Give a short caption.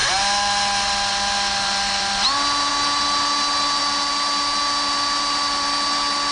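Power drill with a 1/16-inch bit running steadily, drilling pilot holes into painted wooden window molding.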